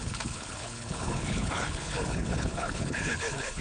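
A man's voice, brief murmurs and laughter, over a small mountain stream trickling and a steady low rumble of wind on the microphone.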